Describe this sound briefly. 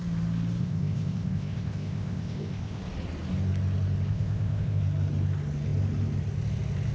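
Wind rushing on the microphone.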